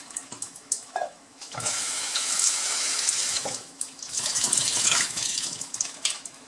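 Water pouring out into a kitchen sink in two spells of about a second and a half to two seconds each, with a few light knocks: the liquid being drained from a can of straw mushrooms.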